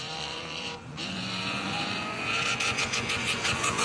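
A car engine revving hard as the car accelerates away: the engine note rises, dips about a second in, then climbs again. A growing patter of clicks joins it near the end.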